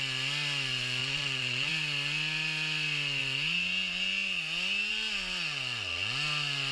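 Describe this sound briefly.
Stihl two-stroke chainsaw at full throttle cutting through a felled log. The engine pitch dips again and again as the chain bites into the wood and picks back up each time.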